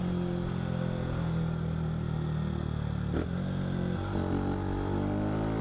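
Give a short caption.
Motorcycle engine running through an aftermarket GRS exhaust while riding.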